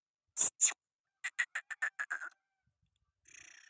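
Black francolin calling: two loud, harsh notes, then a quick run of about eight shorter notes that fall slightly in pitch.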